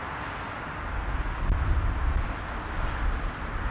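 Distant De Havilland Canada Dash 8-400 turboprop climbing out after takeoff: a steady rush of engine and propeller noise. Wind buffets the microphone with a gusty low rumble that grows louder about a second in.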